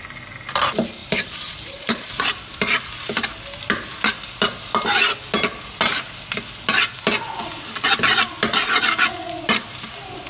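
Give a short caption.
Minced garlic sizzling in hot oil in a metal wok.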